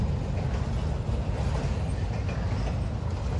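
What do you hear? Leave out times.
Pan Am Railways freight train rolling past, a steady low rumble of steel wheels on rail with faint repeated clicks over the rail joints.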